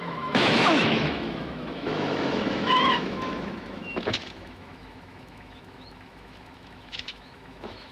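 Car engine dropping in pitch as it slows, with a loud rush of noise about half a second in and a sharp click a few seconds later. The engine then fades away to a quiet background.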